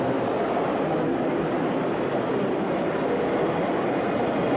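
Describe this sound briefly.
Steady, vehicle-like running noise from radio-controlled model construction vehicles (scale tipper trucks and a dozer) working on a gravel and earth layout. It holds at an even level with no single sound standing out.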